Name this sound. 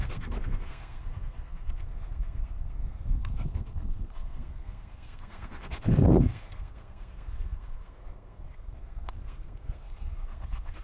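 dog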